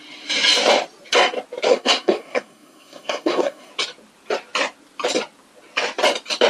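A thin knife blade scraping between a baked chiffon cake and the pan's metal base to free the cake. It makes a string of short, irregular scrapes, the longest about half a second in.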